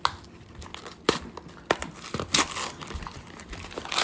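Packaging of a tightly sealed Star Wars Legion upgrade card pack crinkling and tearing as hands work it open: a string of sharp crackles and short bursts of crinkling.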